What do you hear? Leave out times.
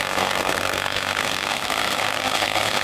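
Takyo TK-2PS earth auger's 54 cc two-stroke petrol engine running steadily at high speed as its 30 cm auger bit bores into stony ground.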